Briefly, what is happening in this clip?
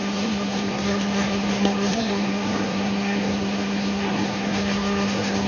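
A small piece of wood being rubbed and sanded by hand, with light scratching strokes over a steady low machine hum.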